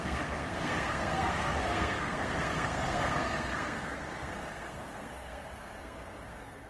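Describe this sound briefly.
Two trains passing through the station at speed, one after the other.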